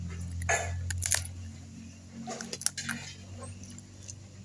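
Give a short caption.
Crab shells being cracked and picked apart while eating, heard as scattered sharp cracks and clicks.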